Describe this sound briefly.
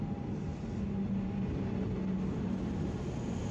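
Comeng electric suburban train pulling out along the platform, with a steady running rumble and a droning motor hum.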